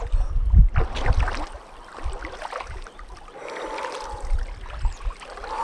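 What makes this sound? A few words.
water splashing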